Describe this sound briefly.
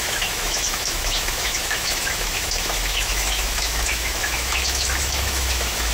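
Light rain: scattered raindrops ticking irregularly and faintly.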